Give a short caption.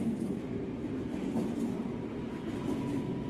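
Electric suburban multiple-unit train departing along a station platform: wheels rumbling and clacking over the rails, with a thin steady whine.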